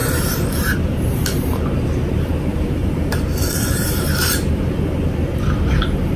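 A 1500 grit stone on a KME guided knife sharpener drawn lightly along a paring knife's edge, a faint hissy scrape with a few strokes and a pause in the middle. These are light test passes with honing oil at a 20-degree setting, to see where the stone meets the Sharpie-marked bevel.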